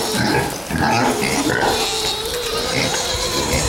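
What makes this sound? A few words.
pig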